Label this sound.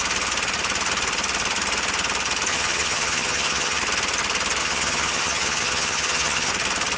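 engine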